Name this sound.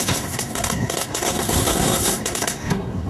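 hand work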